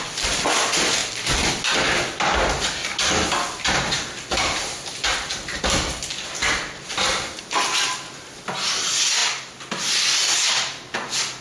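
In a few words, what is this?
plastering trowel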